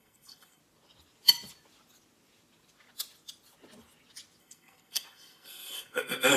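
Eating sounds: a metal fork clinking sharply on a glass bowl about one and a half seconds in, followed by a few lighter clicks. Near the end there is a louder, breathy, throaty noise from the eater, typical of a cough brought on by spicy noodles.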